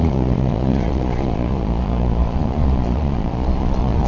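A steady, low engine drone with wind noise on the microphone.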